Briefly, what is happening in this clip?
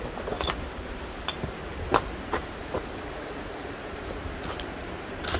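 Footsteps crunching on loose shale and rock debris: a handful of irregular crunches and clicks over a steady low rushing background.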